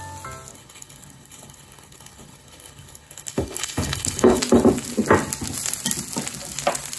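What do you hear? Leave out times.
Okonomiyaki sizzling steadily on a hot griddle plate.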